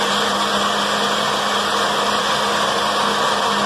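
Magic Bullet personal blender running steadily, its motor spinning a watery mix of water and shake powder with no ice in it yet.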